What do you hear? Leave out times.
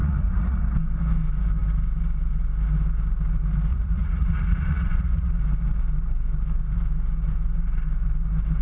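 Off-road 4x4 driving steadily over snow: a constant low engine and drivetrain drone with tyre noise, picked up by a camera mounted on the hood.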